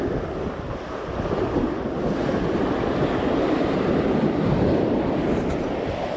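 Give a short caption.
Sea waves surging and splashing against a concrete sea wall.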